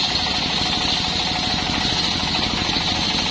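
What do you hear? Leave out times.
Homemade circular saw bench ripping a log of old mahogany lengthwise: the blade runs loud and continuous through the cut. Several times its pitch swoops down and back up as the blade takes and sheds load.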